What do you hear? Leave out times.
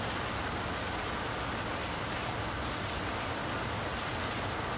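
Steady rain falling on tree leaves and a roof, with water running off the roof edge.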